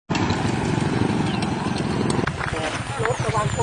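A motorcycle engine running with a rapid low pulse, which stops abruptly about two and a half seconds in; after that, people talking.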